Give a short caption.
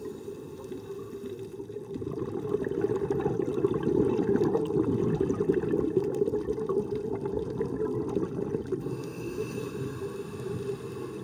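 Scuba diver breathing underwater through a regulator.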